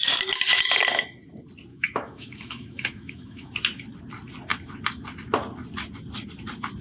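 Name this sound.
hand tools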